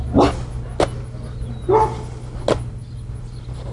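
A dog barking a few short times, spaced out, over a steady low hum.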